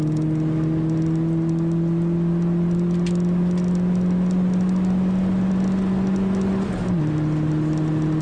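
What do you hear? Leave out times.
Turbocharged VW Golf Mk2's four-cylinder engine heard from inside the cabin while accelerating on track.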